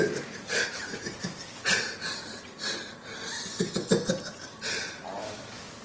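A man laughing in short, breathy bursts, about one a second.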